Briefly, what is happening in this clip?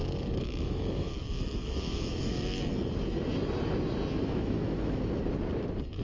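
Yamaha Grizzly 700 quad's single-cylinder four-stroke engine running under way, with wind on the microphone.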